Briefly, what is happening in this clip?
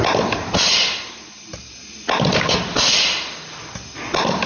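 ZF transmission gear-shift tower being cycled on the bench by compressed air.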